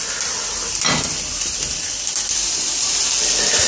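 Seafood (cuttlefish, swordfish steaks and king prawns) sizzling on a wire grill over glowing charcoal: a steady hiss broken by a few sharp pops, one about a second in and a couple more midway.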